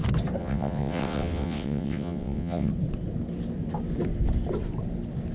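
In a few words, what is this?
knocks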